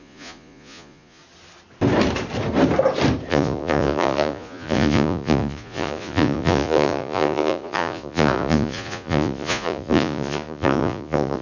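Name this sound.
power saw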